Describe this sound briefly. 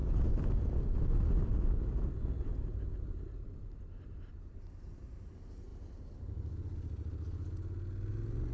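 Honda NC750X parallel-twin motorcycle on the move, heard under steady wind and road rush on the camera microphone.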